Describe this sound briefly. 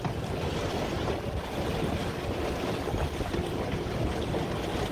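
Wind buffeting the microphone and water rushing along the hulls of a sailing catamaran under way, with a few sharp clicks.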